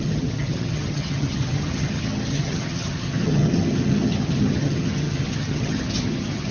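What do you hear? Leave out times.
Steady rain falling on a concrete garden path and gravel.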